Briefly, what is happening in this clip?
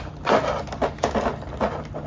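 Clear plastic blister tray being handled and flexed, giving irregular sharp crackles and clicks.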